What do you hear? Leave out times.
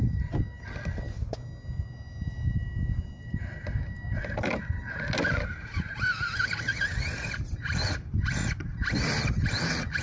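Electric RC rock crawler's small 390 motor and gearbox whining at low speed in stops and starts, with tyres scraping and clicking over rock.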